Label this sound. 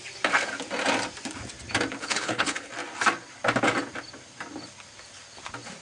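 plastic bucket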